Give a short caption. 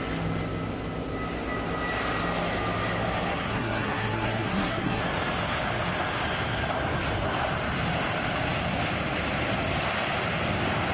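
Twin-engine jet airliner landing: a steady jet rumble with a high engine whine that slowly falls in pitch as it comes in over the runway.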